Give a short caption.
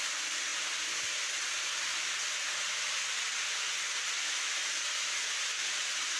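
N-gauge model trains running on the layout's track.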